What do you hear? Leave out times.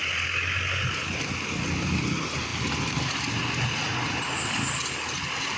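Street traffic on a wet road: a steady hiss of tyres and engines.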